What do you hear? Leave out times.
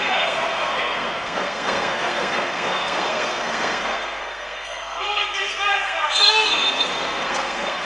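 Many voices of players and spectators echoing in an indoor basketball hall while play is stopped, with a basketball bouncing.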